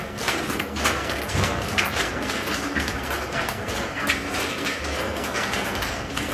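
Footsteps of a group of people walking on a hard corridor floor: many irregular steps overlapping.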